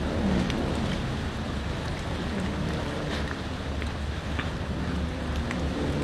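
Many cats chewing raw fish fillets from a metal tray together, a steady mix of chewing noise with frequent small clicks over a low steady hum.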